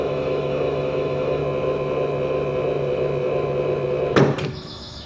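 Electric linear actuator salvaged from a medical device, its motor humming steadily as it extends and tips up a wooden dump bed. About four seconds in there is a single loud clunk, and the motor stops.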